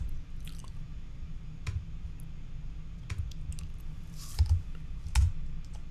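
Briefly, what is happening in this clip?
Keystrokes on a computer keyboard: scattered, irregular clicks with pauses between them, as a few characters of code are typed.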